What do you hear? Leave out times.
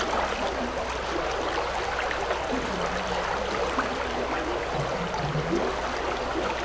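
Steady hiss of running water, like a small stream or trickle over an outflow.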